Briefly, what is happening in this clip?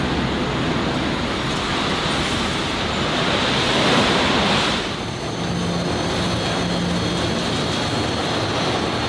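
Steel-mill furnace burning amid heavy industrial noise: a loud, steady rushing sound.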